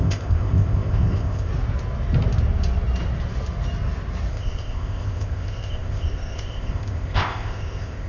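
Scania N94UD OmniDekka double-decker bus heard from its upper deck while moving slowly: a steady low rumble from its five-cylinder diesel and drivetrain, with light rattles and clicks from the body, and a brief hiss about seven and a half seconds in.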